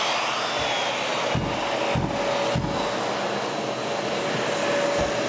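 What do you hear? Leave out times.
Shop dust extractor (vacuum) running steadily, switched on automatically by a power tool's trigger.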